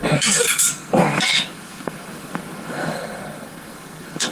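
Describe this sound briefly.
Bursts of rapid clicking and scraping, quick mechanical rattles and rubs, with quieter gaps between the bursts.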